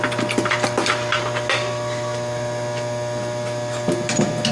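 Ratchet on a long extension clicking quickly as the loosened last transmission bolt is run out, with a louder clack just under two seconds in and a few light knocks near the end. A steady electrical hum runs underneath.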